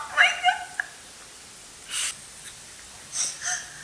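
A woman's brief high-pitched, wavering vocal sounds in the first second, caught between laughing and tears. Then near quiet with a soft breath about two seconds in and two short sniffs near the end.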